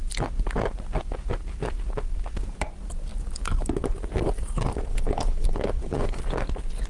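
Close-up biting and chewing of a block of chalk soaked in creamy paste: a steady run of crisp crunches, several a second.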